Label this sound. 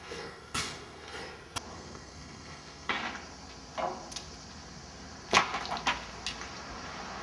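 hammer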